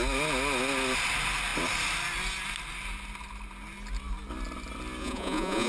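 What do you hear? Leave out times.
Off-road motorcycle engine heard from the rider's helmet camera, revving up and easing off again and again as the throttle is worked, with about six climbs in pitch. Wind rumbles on the microphone underneath.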